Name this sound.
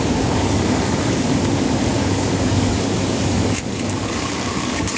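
machinery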